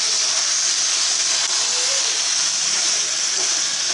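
Chicken curry with potatoes sizzling in a metal kadai while a spatula stirs it, with a few faint scrapes. The masala is at the sautéing (kosha) stage with a little water added. The sizzle cuts off suddenly near the end.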